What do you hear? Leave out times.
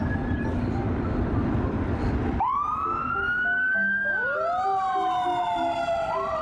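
Fire engine on an emergency run.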